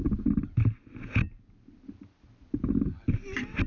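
Wind buffeting a GoPro microphone riding on a moving baby swing, in two long low gusts as the swing goes back and forth, with short knocks mixed in. Near the end a baby gives a high laughing squeal.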